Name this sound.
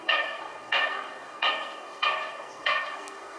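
ticking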